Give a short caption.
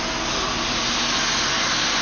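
Steady engine running noise, with low held tones that come and go.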